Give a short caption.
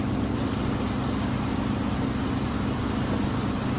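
The Tuula II water bus's engine running with a steady low drone.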